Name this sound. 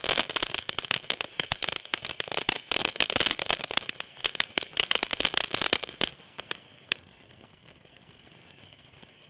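firework fountain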